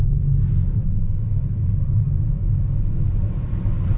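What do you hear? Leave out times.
Steady low rumble inside a moving gondola cabin.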